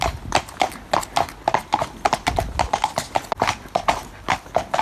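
Hooves of two horses striking a tarmac lane: a steady, even run of sharp clip-clops, about four to five a second.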